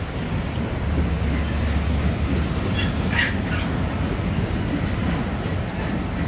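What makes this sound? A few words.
freight train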